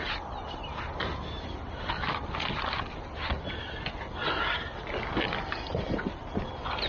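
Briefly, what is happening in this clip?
Irregular rustling, scraping and light knocks of a black plastic nursery pot being handled and worked off a plant's root ball, with a few shuffling steps on wood-chip mulch.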